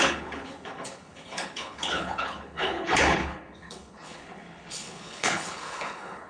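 A flat's front door being unlocked and opened from outside: a run of metallic clicks and rattles from the lock and latch, the sharpest about two and a half seconds in, then the door swinging open with another click.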